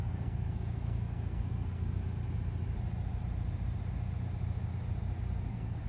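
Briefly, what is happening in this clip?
Cessna 172's piston engine and propeller running steadily in flight, heard from inside the cabin.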